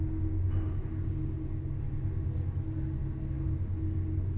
A ride in the elevator of the "City Center"